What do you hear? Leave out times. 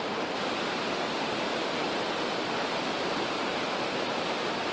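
Glacier-fed Weisse Lütschine river rushing in white water over rocks through a narrow gorge: a loud, steady, unbroken rush of water.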